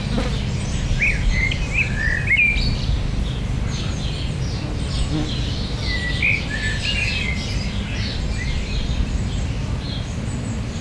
Chaumont-Gistoux, Belgique - Rural landscape
A rural landcape, with Common Wood Pigeon, Great tit, House Sparrows and too much planes.
Chaumont-Gistoux, Belgium